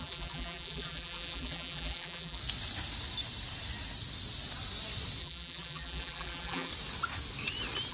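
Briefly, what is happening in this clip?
A steady, high-pitched insect chorus drones without a break.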